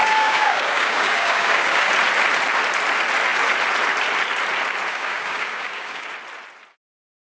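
Large audience applauding, easing off over the last couple of seconds and then cutting off suddenly.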